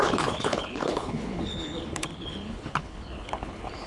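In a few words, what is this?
crowd applause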